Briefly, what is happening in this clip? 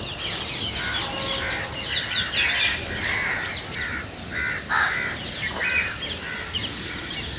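Morning birdsong: many birds calling and chirping at once, with fast runs of repeated high notes and louder harsher calls scattered through, over a faint steady background hiss.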